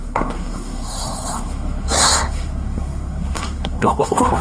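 A man's sharp breath out through the nose, lasting about half a second, about two seconds in, over a low steady rumble. A few short, clipped vocal sounds follow near the end.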